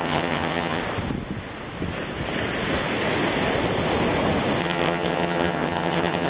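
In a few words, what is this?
ocean waves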